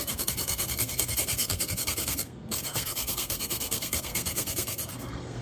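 A fresh wasabi root grated on a stainless steel grater: quick, even rasping strokes, with a short break about two and a half seconds in, stopping shortly before the end.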